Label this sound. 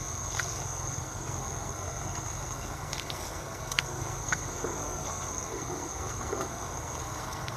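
insects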